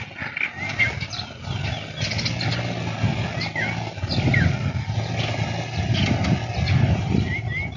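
Small 125cc engine of a homemade mini jeep running as it drives closer, its drone growing a little louder, with birds chirping over it. The engine sound cuts off shortly before the end.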